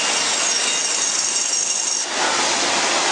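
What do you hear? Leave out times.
CNC band saw cutting chair-leg shapes from a stack of wooden boards, the blade running through the wood in a steady, dense whir.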